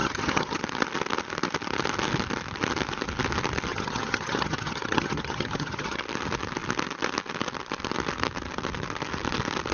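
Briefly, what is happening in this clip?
Thunderstorm rain falling on an umbrella held overhead: a steady hiss of rain with many small, sharp drop impacts close by.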